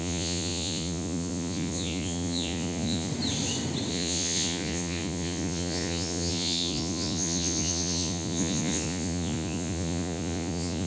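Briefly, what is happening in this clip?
Outdoor ambience.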